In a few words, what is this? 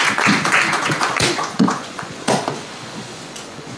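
applause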